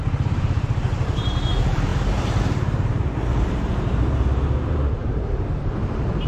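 Motorcycle running at riding speed, a steady low rumble with road and traffic noise around it.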